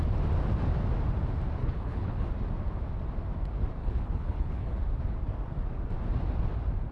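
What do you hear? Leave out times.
Strong ground-blizzard wind buffeting the camera microphone: a loud, steady low rumble with a hiss of wind over it.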